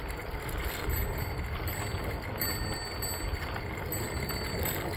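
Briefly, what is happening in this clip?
Bicycle rolling along a packed gravel trail: a steady rumble of tyres on gravel and wind on the microphone. Faint high-pitched tones come and go throughout.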